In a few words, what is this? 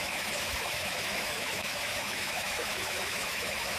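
stream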